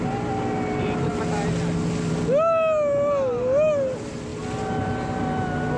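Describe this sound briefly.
Towing motorboat's engine running steadily under a rush of wind and water spray on the phone's microphone, with a few shouts from the riders.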